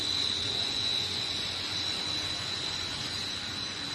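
Snack pellet production line machinery running: a steady mechanical drone with a constant high-pitched whine over a low hum.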